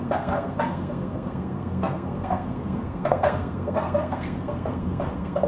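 Marker writing on a whiteboard: short, irregular scratches and squeaks of the pen strokes, over a faint steady low hum.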